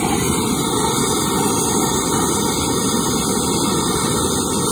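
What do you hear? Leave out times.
Handheld gas torch flame running steadily with an even rushing hiss, heating an old control arm bushing casing to melt out the rubber bushing.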